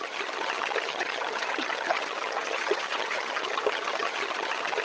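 Running water, steady and trickling, with small bubbling gurgles scattered through it.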